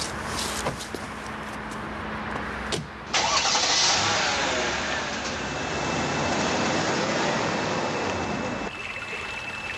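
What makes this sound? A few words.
car engine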